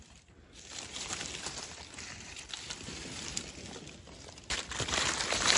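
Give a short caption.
Dry fallen leaves rustling and crinkling as hands work through the leaf litter to pick a mushroom.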